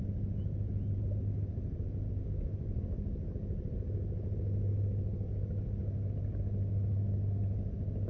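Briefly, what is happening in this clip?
A steady low engine hum, running evenly without revving.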